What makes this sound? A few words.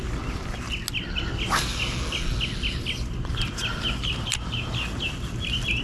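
bird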